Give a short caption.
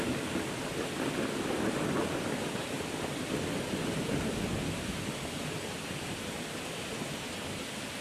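Thunderstorm cloudburst.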